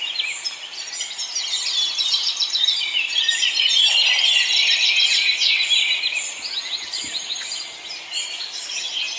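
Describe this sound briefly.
Many birds chirping and singing at once in a dense, continuous chorus.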